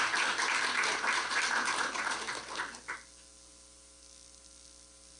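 Audience applauding, which stops abruptly about three seconds in; then near silence with a faint steady electrical hum.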